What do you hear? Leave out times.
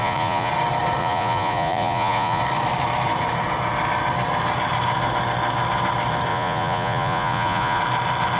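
Electric citrus juicer's motor running with a steady whine as orange halves are pressed onto its spinning reamer.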